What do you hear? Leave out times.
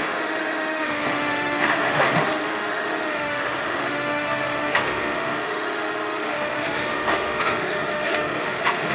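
Kobelco Yutani crawler excavator's diesel engine running steadily while the machine crawls off a flatbed truck down the loading ramps.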